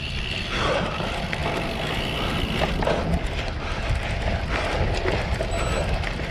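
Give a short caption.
Cyclocross bike ridden hard over rough grass course, rattling with scattered knocks, under a steady rumble of wind buffeting the microphone.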